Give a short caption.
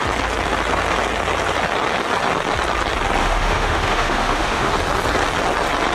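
Steady heavy rain falling on the open field and on the umbrella held over the microphone.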